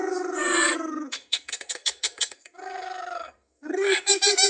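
Blue-fronted amazon parrot imitating a hen. It gives a drawn-out wavering call, then a quick run of clicks and a short call, then a fast pulsed clucking series near the end.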